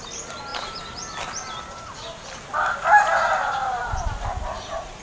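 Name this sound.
rooster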